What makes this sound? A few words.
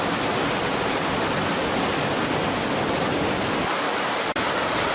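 waterfall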